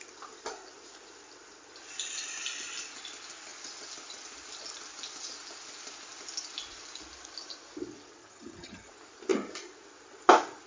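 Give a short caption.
Liquid poured into a hot frying pan of sliced mushrooms.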